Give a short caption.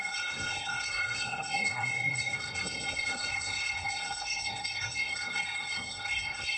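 Temple bells ringing continuously during an aarti, an unbroken metallic ringing with several tones held at an even level.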